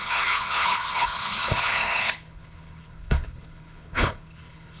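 Dremel rotary tool with a sanding drum running, its whine wavering as it grinds burrs off a plastic RC buggy part, then cutting off about two seconds in. Two sharp knocks follow about a second apart as the tool is set down and the part handled.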